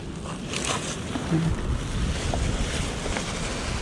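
Wind rumbling steadily on the microphone over the wash of sea surf.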